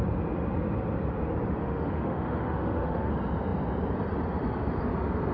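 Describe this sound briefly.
Jet airliner landing.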